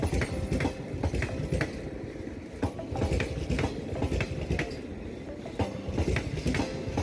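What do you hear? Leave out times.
Passenger train coaches rolling past, their wheels clattering over rail joints in a steady run of sharp clicks and knocks.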